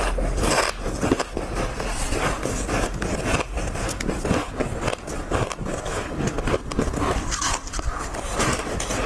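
Mouthfuls of fresh, squeaky freezer frost being bitten and chewed: a dense, unbroken run of crisp crunches and crackles.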